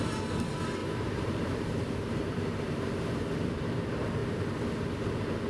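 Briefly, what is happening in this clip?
Steady road noise inside a car driving at highway speed on a wet road: tyres on wet pavement and a constant low engine hum, with no change throughout.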